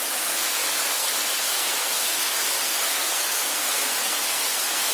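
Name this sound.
water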